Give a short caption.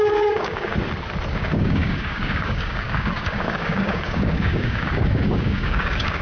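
A Specialized Levo electric mountain bike rattling and bumping over a stony singletrack, with tyres crunching on loose rock and wind buffeting the microphone.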